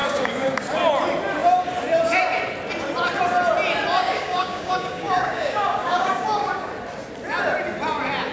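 Men's voices shouting and talking in a large gymnasium hall, with background chatter from the people watching.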